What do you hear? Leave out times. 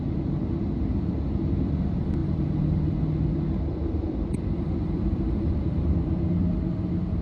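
Cabin noise of a Boeing 737-700 taxiing, its CFM56-7B turbofan engines running at low taxi power. A steady low rumble, with low hums that shift in pitch now and then.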